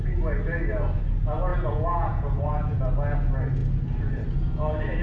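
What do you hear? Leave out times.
Mostly speech: a man talking without pause, heard from inside a car, over a steady low rumble.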